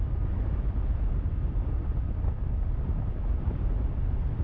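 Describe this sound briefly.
Steady wind rush on the microphone from an e-bike riding at speed, with tyre noise under it. A faint thin whine, probably from the 3000-watt electric motor, rises slightly in pitch as the bike gains speed.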